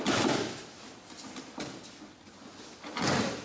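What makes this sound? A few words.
body fall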